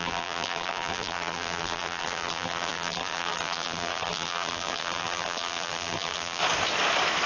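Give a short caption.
Automatic ultrasonic vial-washing machine running steadily: a constant mechanical noise and hiss, dotted with many small, rapid clicks.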